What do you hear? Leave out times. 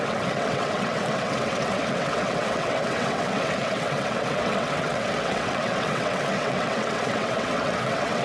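Small waterfall spilling in a sheet over a low concrete and stone ledge into a pool, a steady rushing splash of water.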